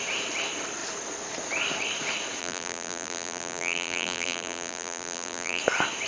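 Forest ambience: a steady high-pitched insect drone, with a bird repeating a quick three-note phrase about every two seconds. A louder short call falling in pitch comes at the very start, and a short sharp sound about five and a half seconds in.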